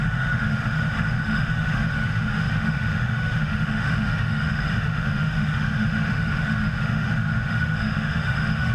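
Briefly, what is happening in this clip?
Loud, steady wind rush buffeting the camera's microphone in wingsuit flight, with a thin steady whistle over it.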